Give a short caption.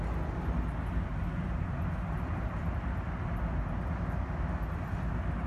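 Steady drone of a NABI 42-BRT transit bus heard from inside the cabin while cruising at freeway speed: its Cummins Westport ISL G natural-gas engine running steadily under the rush of road and tyre noise.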